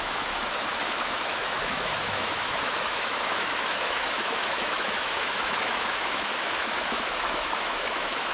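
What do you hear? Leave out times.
A large rocky stream rushing over rocks: a steady, loud wash of running water.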